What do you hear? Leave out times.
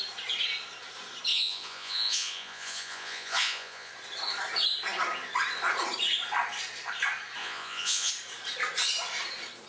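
Fledgling Congo and Timneh African grey parrots squawking and calling, a busy, unbroken string of short squawks and rising and falling whistles.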